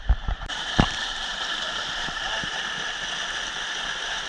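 Water rushing steadily into the entrance of a water slide, starting suddenly under a second in, after a few short knocks.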